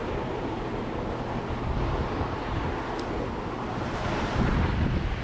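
Wind blowing across the microphone: a steady rushing noise, heaviest at the low end, with a single faint click about two and a half seconds in.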